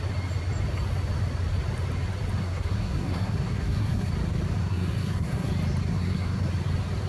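Wind blowing through the forest trees and buffeting the microphone: a steady low rumble that swells and eases, with an even rustling hiss above it.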